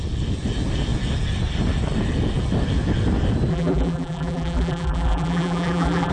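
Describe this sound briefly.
Steady wind buffeting on the microphone of a moving bicycle.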